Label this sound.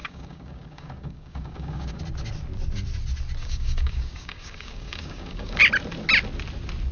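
bow and arrow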